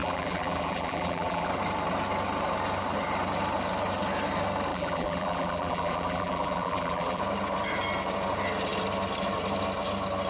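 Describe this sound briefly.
Swaraj 744 FE tractor's three-cylinder diesel engine running steadily under load while driving a rotavator through wet soil.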